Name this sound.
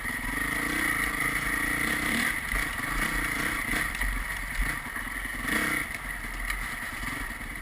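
vehicle engine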